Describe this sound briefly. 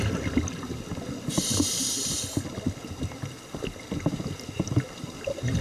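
Scuba diver breathing through a regulator underwater.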